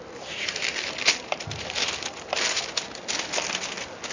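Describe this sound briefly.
Baking parchment being handled, crinkling and rustling.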